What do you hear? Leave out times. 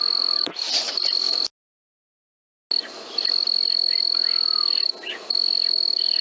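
A high, steady insect trill, broken by short pauses.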